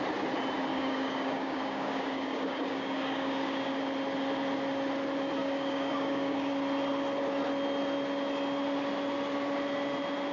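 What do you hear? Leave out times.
Electric train running, heard from inside the carriage: a steady rumble of the wheels on the rails.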